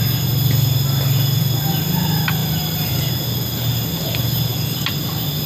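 Steady high-pitched chirring of insects, several thin tones held without a break, with a low background hum. Two short sharp clicks sound, one about halfway through and one near the end.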